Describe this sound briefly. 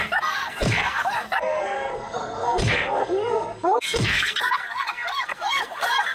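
Several people shouting and cheering over one another.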